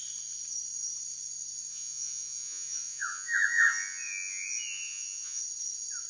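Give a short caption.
A steady, high-pitched chorus of insects with birds chirping over it: many short calls, some falling quickly in pitch, a few of them loud, and a lower call that drops in pitch late on.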